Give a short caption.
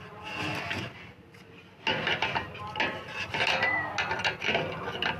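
Metal bolts and a washer being fitted and tightened on a ceiling fan's mounting clamp: quick metallic clicks and scraping in two spells.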